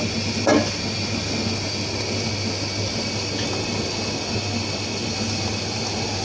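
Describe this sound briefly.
Steady hiss of a stove burner under an aluminium pot of heating oil.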